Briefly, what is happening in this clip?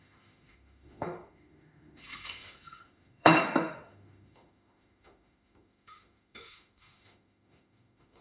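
Wire whisk clinking and scraping against a ceramic bowl as semolina and warm water are stirred into a batter. The knocks come at irregular intervals.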